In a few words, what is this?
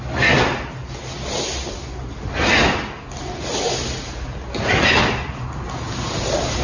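karate gi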